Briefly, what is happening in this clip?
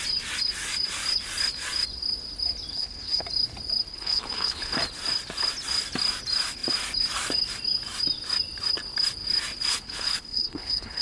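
Crickets chirping.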